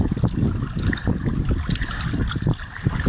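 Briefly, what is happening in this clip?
Wind rumbling on the microphone over a steady wash of water, with scattered small clicks throughout.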